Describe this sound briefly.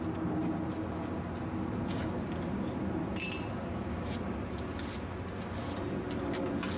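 Scattered light metallic clinks and clicks over a steady low machine hum.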